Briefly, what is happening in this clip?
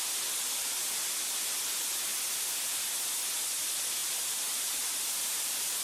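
Large diesel fuel fire burning, fed by diesel spraying from pressurized piping: a steady, even hiss, strongest in the high end.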